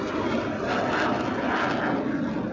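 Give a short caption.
Hawker Hunter's Rolls-Royce Avon turbojet roaring in a display pass overhead, a steady rushing jet roar that eases off slowly as the aircraft moves away.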